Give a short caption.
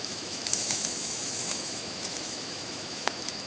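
Wood and charcoal fire in a small folding fire pit crackling, with scattered sharp pops over a steady low hiss.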